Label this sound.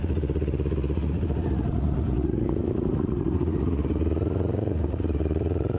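motorcycle engine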